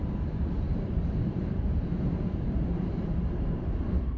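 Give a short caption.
Oslo Metro subway train heard from inside the car while running along the track.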